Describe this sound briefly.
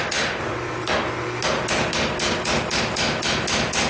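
Power hammer pounding a hot Damascus steel billet.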